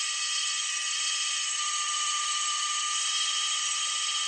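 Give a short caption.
Bridgeport vertical mill's end mill taking a light, conservative pass along the side of a cast aluminium 6-71 blower case: a steady high whine of several held tones over a cutting hiss.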